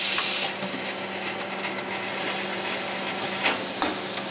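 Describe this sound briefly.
OMAC leather-belt production line machinery running with a steady hum and sharp clunks of its moving mechanisms.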